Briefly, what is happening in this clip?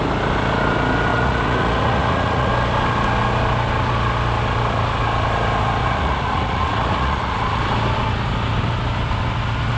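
ATV (quad) engine running steadily as the quad rides along, heard from the vehicle the camera rides on.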